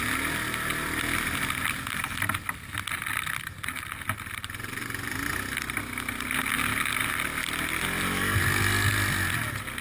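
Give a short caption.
ATV (quad) engine running on a muddy trail, its revs rising and falling again and again, with scattered knocks and clatter from the rough ride.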